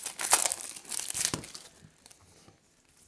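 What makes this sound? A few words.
card pack wrapper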